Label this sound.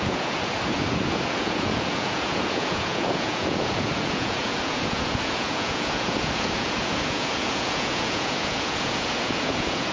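surf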